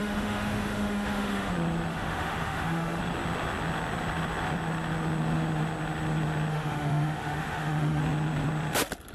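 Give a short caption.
Small model aircraft's motor humming steadily under wind rush over the onboard camera.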